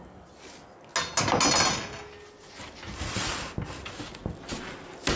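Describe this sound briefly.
Cutting and handling a sheet of XPS foam board against a metal straightedge: a series of knocks and clicks, with a few longer scraping passes.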